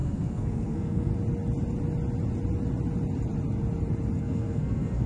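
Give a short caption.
Steady jet airliner cabin noise in flight: engine and airflow noise heard from inside the cabin by a window seat.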